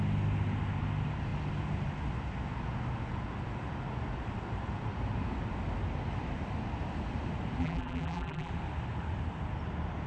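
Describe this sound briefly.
Steady highway traffic noise.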